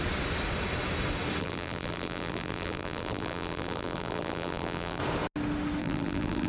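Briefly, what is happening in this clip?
Fendt Vario 724 tractor engine running steadily under load as it pulls a front-mounted rotary power harrow and potato planter through soil, with a steady hum over the rumble.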